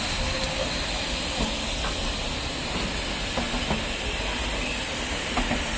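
Automatic coach washing plant at work: water jets and rotating vertical brushes hiss steadily against a slowly passing passenger train, with a few faint knocks from the rolling coaches.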